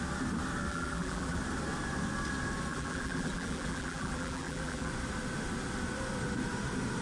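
211-series electric train heard from the driver's cab while running: a steady low rumble of wheels and running gear with faint high whining tones. A few light clicks come near the end.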